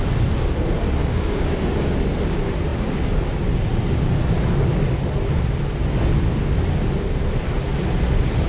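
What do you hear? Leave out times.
Carrier jet engines running at high power on the flight deck, a loud steady rumble and hiss.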